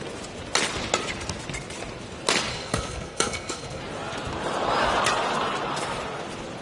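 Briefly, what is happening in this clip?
Badminton rally.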